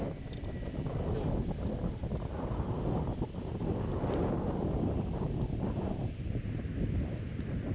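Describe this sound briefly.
Strong wind buffeting the microphone of a camera riding on a moving kite buggy: a dense, low rumble that swells and dips throughout.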